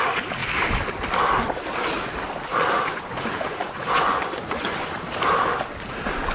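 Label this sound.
canoe paddling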